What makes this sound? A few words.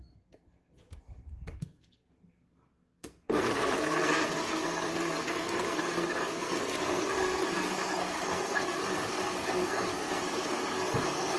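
blender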